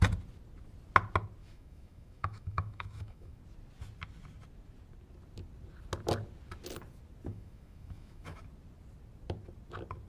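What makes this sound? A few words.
drill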